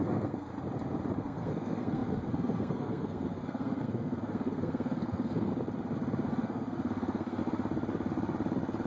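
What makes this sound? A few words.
ATV engine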